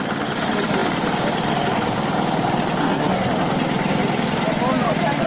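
Indistinct voices over a steady, rapidly pulsing motor noise.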